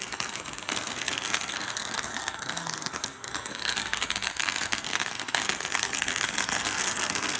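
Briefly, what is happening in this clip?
Fireworks crackling continuously, dense like rain, with a few sharper bangs standing out.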